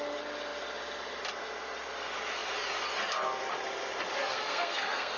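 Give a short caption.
John Deere 333G compact track loader's diesel engine running, its pitch rising and falling as it drives.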